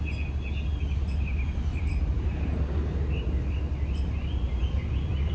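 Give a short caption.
Outdoor ambience: a steady low rumble under birds chirping and trilling.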